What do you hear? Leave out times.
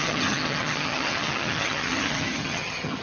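Electric radio-controlled racing trucks with 13.5-turn brushless motors running laps on an asphalt track: motor whine and tyre hiss that swell and fade as the trucks pass.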